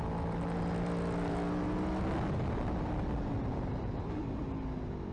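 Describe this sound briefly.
Aprilia Tuono V4R's V4 engine through an Ozdany exhaust, heard onboard.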